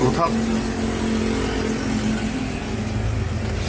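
Toyota Vios 1.5-litre four-cylinder VVT-i engine idling, heard as a steady low hum from inside the car's cabin.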